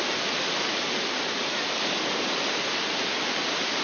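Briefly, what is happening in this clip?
Steady rushing wash of surf on a beach, an even noise with no distinct swell and fall of single waves.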